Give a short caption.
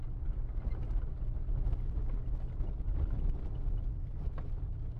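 Ford Econoline E350's V10 engine running at low speed with a steady low rumble as the van crawls over a rough dirt trail, with scattered rattles and knocks from the body and suspension.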